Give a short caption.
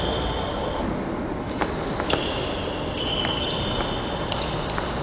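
Table tennis rally: the celluloid ball clicking sharply off paddles and table many times over, with sports shoes squeaking in short high-pitched chirps on the wooden hall floor as the players move.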